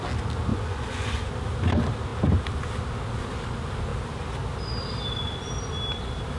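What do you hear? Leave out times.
Honeybees buzzing steadily around Langstroth beehives.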